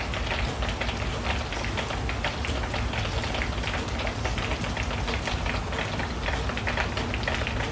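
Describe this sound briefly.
Steady rain: a dense, even patter of drops.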